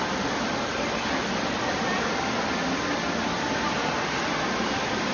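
Water pouring steadily from a water-park cascade into a pool, a constant rushing.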